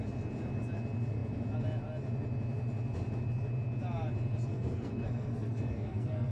near Skytower, Wroclaw, Polen - Two Tramstops
Two tramstops direction downtown in beautiful Wroclaw, lat at night; machine & human voices talking on mobiles & chatting make the densest of timbre folds. "H2"